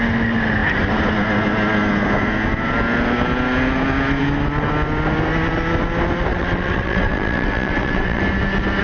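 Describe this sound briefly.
A racing kart's engine heard from on board at race pace, its note rising steadily under acceleration and dropping sharply several times as the driver lifts and brakes for corners.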